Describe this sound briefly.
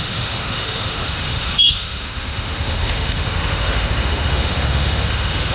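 Wood-and-coal fire burning under a large iron griddle, with a light sizzle from the fish and prawns on it, over a steady low rumble of street traffic.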